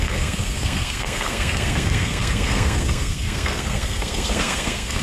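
Wind buffeting the camera microphone over the low rumble of a Yeti SB150 mountain bike's tyres rolling fast down a dirt trail, with occasional clicks and rattles from the bike.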